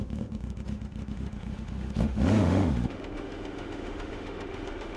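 Yamaha XJR1300's air-cooled inline-four engine, just fired up and running, given one louder throttle blip a little after two seconds in. A little past three seconds the sound cuts abruptly to a steadier, even drone.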